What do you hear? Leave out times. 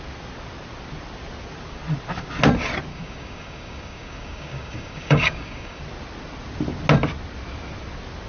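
Kitchen knife slicing through button mushrooms and knocking down onto a cutting board.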